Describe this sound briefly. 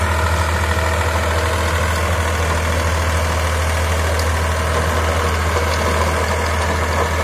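Powertrac 445 DS Plus tractor's diesel engine running steadily under load while driving a rotary tiller through the soil.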